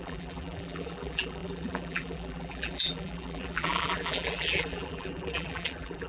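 Eating cup noodles: a few light clicks of metal chopsticks and spoons against the cups, one sharp click about three seconds in, then two short slurps of noodles and broth from a spoon about a second later.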